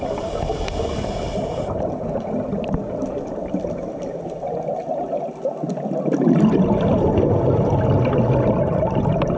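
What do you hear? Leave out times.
Scuba diver breathing through a regulator underwater.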